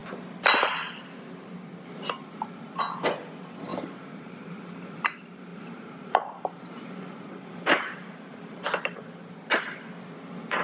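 Clinks and knocks of a welded steel form and a wooden block being handled and set down on a steel workbench: about a dozen separate, irregular hits.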